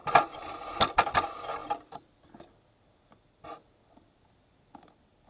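Handling noise on a workbench as the fiberglass nosebowl and camera are shifted about: a cluster of knocks and scraping for about two seconds, then a few scattered light clicks.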